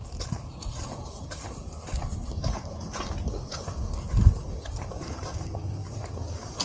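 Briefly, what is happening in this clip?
Footsteps on a gravel and sandy path at a steady walking pace, a regular run of short scuffs and crunches.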